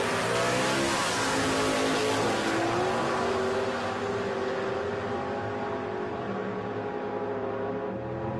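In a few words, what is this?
race car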